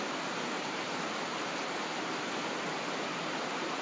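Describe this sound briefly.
Heavy tropical rain pouring steadily onto palm fronds and broad leaves, a dense, even hiss of drops with no letup.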